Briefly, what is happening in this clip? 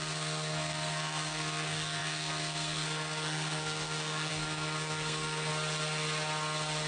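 Large 3D-printed Halbach-array brushless motor spinning a 16-inch propeller on a 4-cell battery in a thrust test.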